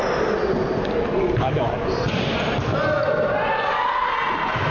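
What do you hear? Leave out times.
Volleyball rally on a hardwood gym court: ball hits and squeaking, thudding shoes, under steady shouting and chatter from players and spectators that echoes in the hall.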